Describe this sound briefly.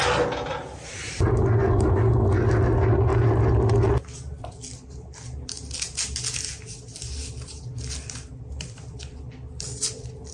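Split firewood logs knocking and clunking against each other and the metal firebox as they are loaded into a wood-burning stove, in a series of sharp knocks.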